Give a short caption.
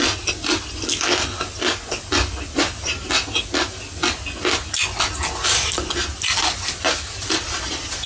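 Close-miked mouth sounds of a person eating by hand.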